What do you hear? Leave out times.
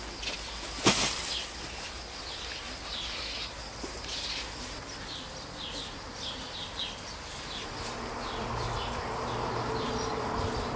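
Insects chirping in quick repeated pulses.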